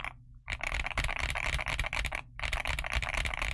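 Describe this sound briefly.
Typing on a Sugar65 mechanical keyboard fitted with Outemu Lanny linear POM switches and Domikey Hush keycaps.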